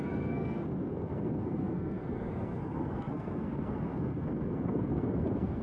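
Steady low rushing and buffeting noise of wind on a compact camera's built-in microphone.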